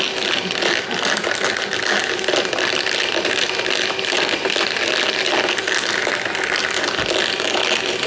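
Hobby rock tumbler running: rocks, grit and water clattering in its turning barrel, a dense continuous rattle of quick clicks.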